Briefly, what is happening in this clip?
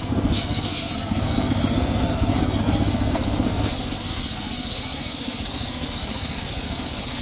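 Homemade engine-driven circular sawmill running, its blade ripping trembesi (rain tree) wood.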